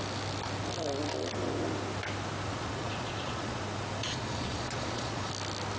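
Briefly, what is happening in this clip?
Lock picking: a homemade deep hook pick working the pins of an unbranded rim cylinder held under tension, giving faint scraping and four sharp, irregularly spaced clicks.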